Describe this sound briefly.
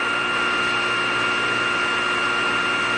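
Hot-air SMD rework station blowing air steadily through its nozzle: an even rush of air with a constant high whine from the blower, unchanging throughout.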